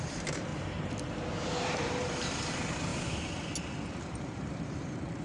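A car being driven, with steady engine and road noise.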